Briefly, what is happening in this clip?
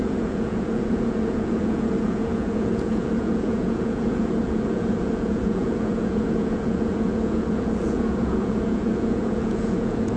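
Tram interior.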